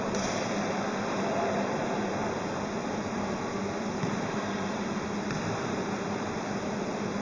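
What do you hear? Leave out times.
Basketball bouncing on a wooden court and players' voices calling out, echoing in a large sports hall, over a steady hiss.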